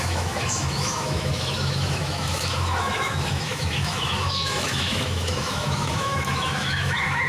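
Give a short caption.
Small birds chirping now and then over a steady low background hum.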